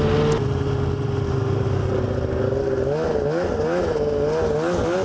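Ski-Doo snowmobile engine running under way, heard from the saddle. Its pitch holds steady at first, then from about three seconds in it rises and falls quickly several times.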